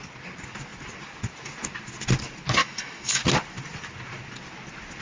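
Stiff plastic packing strap of a woven basket being handled: a few sharp clicks and crinkles between about two and three and a half seconds in, as a cut strap end is pushed through the weave and tucked away.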